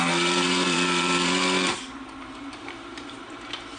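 Desoldering gun's vacuum pump running for about two seconds while its trigger is held, sucking molten solder off a capacitor's through-hole joint on a circuit board. A steady motor hum that rises briefly as it starts and then stops abruptly.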